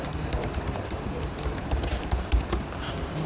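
Typing on a computer keyboard: a quick, uneven run of key clicks, with one louder keystroke about two and a half seconds in.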